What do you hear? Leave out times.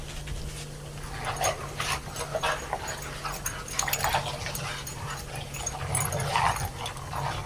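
Dogs play-wrestling, making short, irregular bursts of vocal noise that come and go throughout. A faint low hum slowly falls in pitch underneath.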